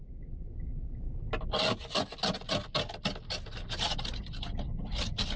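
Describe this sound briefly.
A brief thump.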